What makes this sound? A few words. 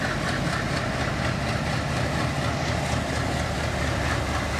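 diesel locomotive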